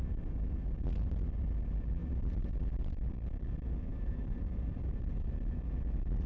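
Airbus A320 jet engines and rolling airframe heard from inside the cabin during the takeoff roll: a loud, steady, deep rumble with a thin steady engine whine above it and a few faint clicks or rattles.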